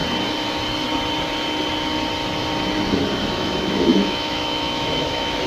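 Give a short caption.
Pressure washer running steadily, its undercarriage attachment spraying water to rinse all-purpose cleaner off a vehicle's underside.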